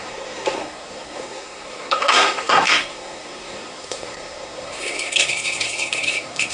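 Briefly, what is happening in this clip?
A fork clinking and scraping against a bowl as spiced eggs are beaten. A couple of sharp knocks come first.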